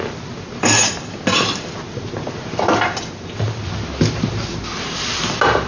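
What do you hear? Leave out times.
Irregular knocks and scrapes of a kitchen knife and diced onion on a wooden cutting board.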